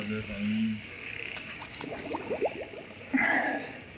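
Crickets trilling steadily in a night insect chorus, with frogs calling: a low held call in the first second and a quick run of short croaks past the middle.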